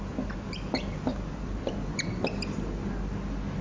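A quiet room with a steady low hum, under a few faint scattered clicks and several brief high-pitched squeaks or chirps.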